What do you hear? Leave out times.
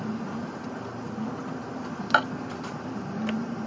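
A few short, sharp clicks and taps of plastic wire connectors and leads being handled at a refrigerator compressor.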